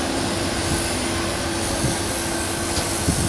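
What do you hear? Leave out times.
Heavy construction machinery running: the steady diesel din of rotary piling rigs and an excavator, with a steady hum and a few sharp knocks.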